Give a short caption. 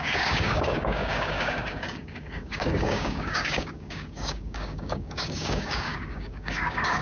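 Pages of a large picture book being turned and handled: paper rustling, rubbing and scraping.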